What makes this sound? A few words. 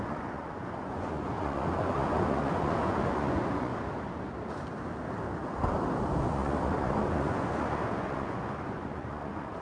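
ocean waves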